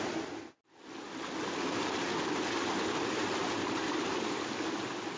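Shallow muddy river rushing over rocks in rapids, a steady rush of water. It cuts out for a moment a little under a second in, returns, and fades near the end.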